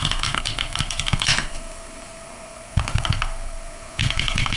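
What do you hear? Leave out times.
Typing on a custom Mysterium mechanical keyboard with lubed 67g Tangerine linear switches, switch films and GMK Dots keycaps.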